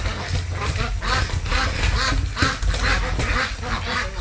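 Ducks quacking, many short calls in quick succession.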